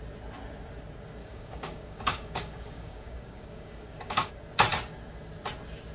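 Scattered light clicks and taps, eight or so at uneven intervals, over a low steady hum.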